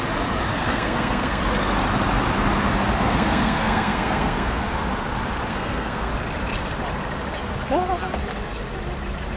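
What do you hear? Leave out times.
Street ambience with road traffic passing.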